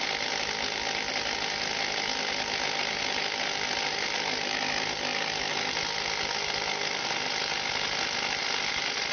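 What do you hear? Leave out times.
Cordless impact tool hammering continuously on a lawn mower's blade bolt, which does not break loose.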